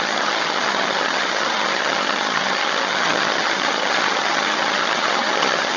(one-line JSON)
{"title": "Claremont, CA, USA - Horse barn shelter during rainstorm Claremont foothills", "date": "2015-01-11 11:24:00", "description": "Horse barn shelter during rainstorm Claremont foothills. Recorded in mono with an iphone using the Røde app.", "latitude": "34.14", "longitude": "-117.72", "altitude": "471", "timezone": "America/Los_Angeles"}